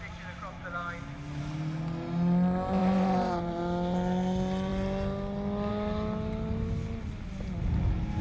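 Touring car engines on a wet circuit. One engine rises in pitch and drops sharply about three and a half seconds in, like an upshift, then pulls slowly up again. A rougher engine rumble from the following car comes in near the end.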